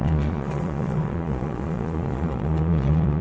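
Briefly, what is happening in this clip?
A Kia's engine and road noise heard from inside the cabin: a steady low drone that grows fainter as the car loses speed.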